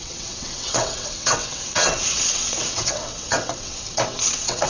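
Meatballs and chopped onions sizzling in a stainless steel pot while a slotted spatula stirs them, scraping and knocking against the pot about six times, loudest about two seconds in.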